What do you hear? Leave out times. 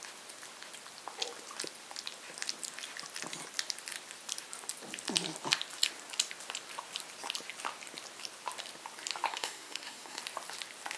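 Corgi puppy lapping and eating soft mushy food from a ceramic bowl: a steady run of small, irregular licking and smacking clicks.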